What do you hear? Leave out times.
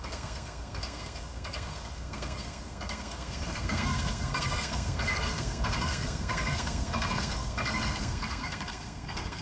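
A GE 25-ton diesel switcher idles on a rotating railway turntable, making a steady low rumble with a regular clicking.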